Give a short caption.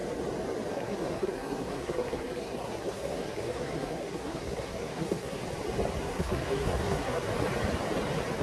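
Rough surf breaking and washing up a sandy beach in a strong wind, with the wind buffeting the microphone.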